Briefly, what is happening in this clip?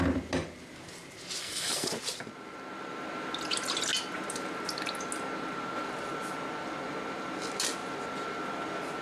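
Kitchen utensils clinking and tapping: a series of sharp clicks.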